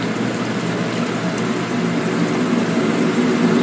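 Maple syrup running out of a stainless steel plate filter press into its steel tray as the plates are opened: a steady liquid hiss with a faint low hum underneath.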